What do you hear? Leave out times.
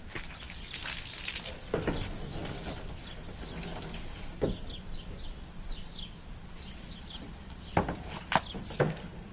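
John Deere 4240's six-cylinder diesel engine running steadily and loud, close by, as the tractor pulls the roller crimper over.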